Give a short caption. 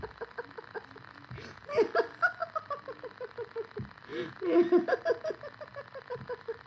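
A woman laughing in several bouts, each a run of quick pulses falling in pitch.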